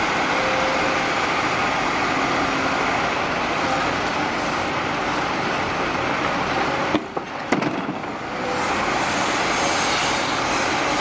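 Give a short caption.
Liebherr R 946 crawler excavator's diesel engine and hydraulics working steadily as it digs and swings, with a whining tone that wavers in pitch.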